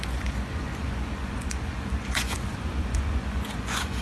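Small scissors snipping through the foil-laminate wall of a Capri Sun juice pouch: a few faint crinkles and clicks, with one sharp snip a little past halfway.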